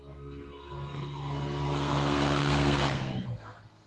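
A motor vehicle passing by: engine hum and tyre noise build for about three seconds, then drop away quickly.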